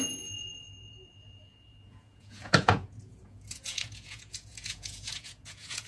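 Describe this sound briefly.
Kitchen handling noises.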